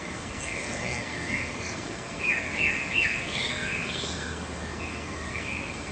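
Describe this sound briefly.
Black paradise flycatcher singing.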